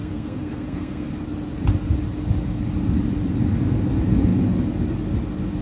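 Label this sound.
hum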